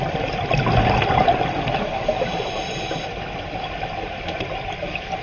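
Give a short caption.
Scuba divers breathing through their regulators underwater.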